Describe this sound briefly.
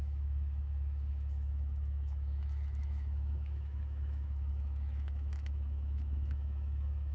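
Toyota FJ Cruiser's 4.0-litre V6 idling with a steady low drone.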